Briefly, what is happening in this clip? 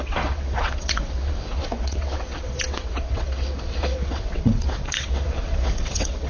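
Close-miked chewing and biting of a person eating rice, egg omelette and fried vegetables by hand.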